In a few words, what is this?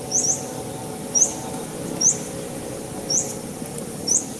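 bird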